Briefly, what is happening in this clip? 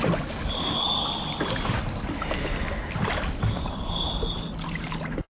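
Small fishing boat on the sea: water sloshing and wind noise.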